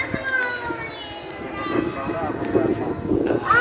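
Men's voices talking indistinctly.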